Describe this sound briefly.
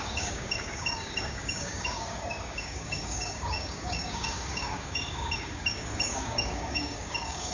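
Several birds chirping with short, falling high calls.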